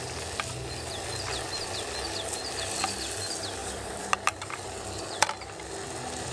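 Minced meat sizzling in a frying pan on a gas camp stove as a spatula stirs it, with a couple of sharp clicks of the spatula against the pan a little past the middle.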